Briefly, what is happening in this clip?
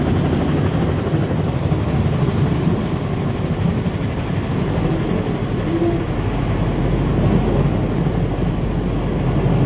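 Helicopter flying low overhead, a steady rotor and engine drone.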